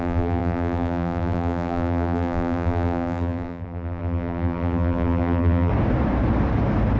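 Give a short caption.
Steady road traffic noise: cars passing on a city road, a continuous rush of engines and tyres.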